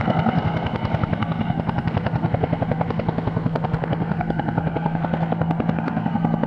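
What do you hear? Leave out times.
Helicopter flying: a fast, even rotor beat over a steady engine hum.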